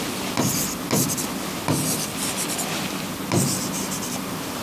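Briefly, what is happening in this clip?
Chalk on a blackboard.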